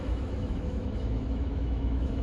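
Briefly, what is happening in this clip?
Alexander Dennis Enviro300 bus engine and drivetrain running, a steady low rumble heard from inside the passenger saloon.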